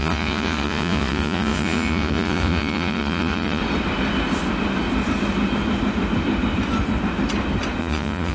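Freight train of covered hopper cars rolling away along the track: a steady low rumble of wheels on rail that fades as the last cars pull off into the distance.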